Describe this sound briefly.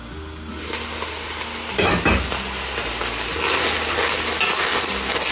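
Minced beef sizzling in an enamelled cast-iron pot.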